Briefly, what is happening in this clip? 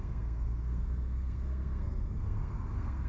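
Steady low rumble of a car driving through city traffic, road and engine noise.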